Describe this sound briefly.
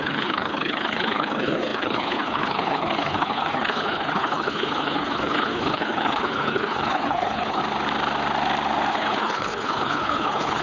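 Helicopter running, a loud, steady wash of rotor and engine noise with a constant low hum.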